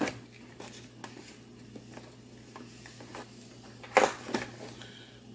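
A few sharp clicks and knocks from hands handling an all-in-one computer's hinged stand and plastic back cover, the loudest about four seconds in, over a faint steady low hum.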